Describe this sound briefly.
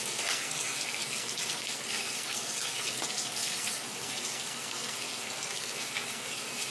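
Kitchen tap running steadily into a sink, with a few light clicks and knocks scattered through it.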